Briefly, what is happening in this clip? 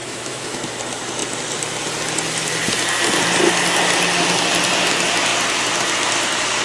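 Kato N scale Santa Fe Super Chief passenger train running on its track.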